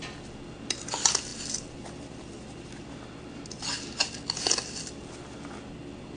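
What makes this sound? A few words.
spoon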